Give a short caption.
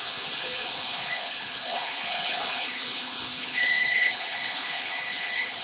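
CNC contour-cutting machine with a high-speed router bit cutting curved parts through a stack of wooden boards. It makes a loud, steady, hissing cutting noise over a constant machine hum.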